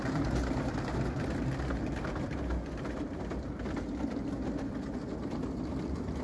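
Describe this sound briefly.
A spirit-fired live-steam gauge 0 tinplate locomotive, a 1905 Bing, running with its train on tinplate track: a steady clattering rumble of wheels on the tin rails.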